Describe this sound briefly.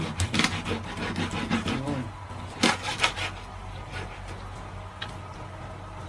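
A kitchen knife sawing and chopping through a whole fish on a plastic cutting board.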